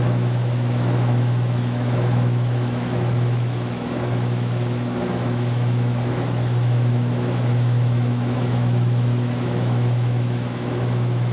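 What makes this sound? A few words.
aircraft engine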